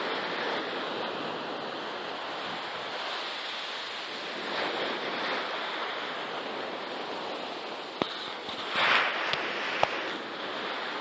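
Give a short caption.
Surf breaking on a beach, a steady wash of waves with louder surges now and then.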